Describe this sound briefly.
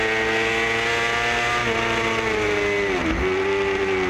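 Onboard sound of a racing sport motorcycle's engine held at high revs, its pitch rising and falling with the throttle through corners and gear changes.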